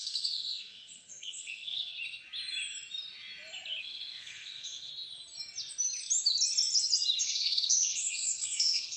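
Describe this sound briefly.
Many small birds chirping and trilling at once, a dense overlapping chorus of quick high calls that swells and fades.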